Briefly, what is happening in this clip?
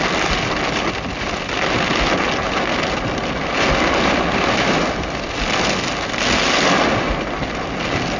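Rain pelting on a car's windshield and roof in a thunderstorm, heard from inside the car.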